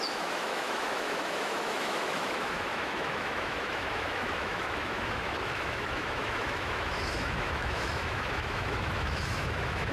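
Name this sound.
river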